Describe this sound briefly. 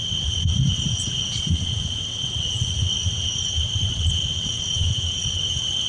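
Steady high-pitched insect trilling, a continuous chorus with a faint pulse.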